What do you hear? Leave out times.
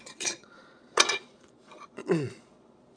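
Plastic clicking and rattling from handling a sleeved trading card and setting it upright in a card stand on a wooden desk.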